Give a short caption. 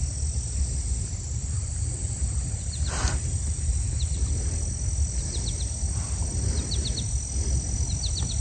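Summer outdoor ambience.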